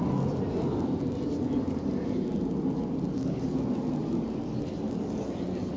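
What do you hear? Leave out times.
Padel rally.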